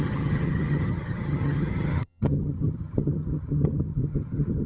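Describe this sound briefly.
Outdoor ambience in three short clips cut together.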